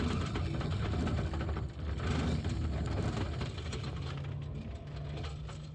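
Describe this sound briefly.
A heavy engine running steadily.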